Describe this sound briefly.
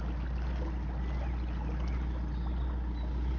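Narrowboat engine running steadily at low cruising speed, a continuous low drone.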